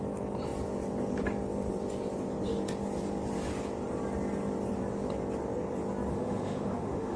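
A steady electrical hum made of several held tones, with a few faint light clicks over it.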